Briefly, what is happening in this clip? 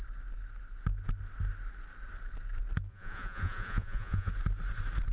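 Downhill mountain bike rattling down a rough gravel trail, heard from a helmet-mounted camera: a heavy steady rumble of wind and riding noise with frequent sharp knocks from the wheels and frame hitting stones and bumps.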